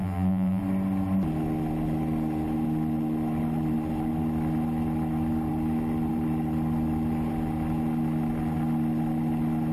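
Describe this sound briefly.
Engine and pusher propeller of an AirBorne ultralight trike droning steadily in flight.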